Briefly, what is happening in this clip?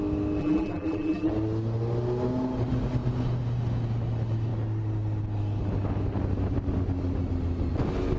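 Kawasaki Z900 inline-four motorcycle engine running while riding, under steady wind noise on the microphone.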